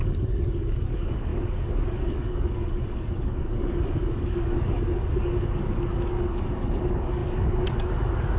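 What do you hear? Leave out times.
Steady low rumble of wind and road noise from a bicycle rolling on asphalt, with a constant hum underneath.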